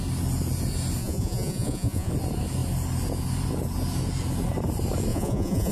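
Steady low engine drone with no change in speed, overlaid with wind hiss on the microphone.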